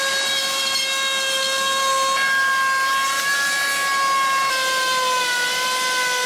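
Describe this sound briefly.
Plunge router with a 45-degree chamfer bit cutting along the edge of a red oak panel: a steady high motor whine over cutting hiss, its pitch shifting slightly a few times.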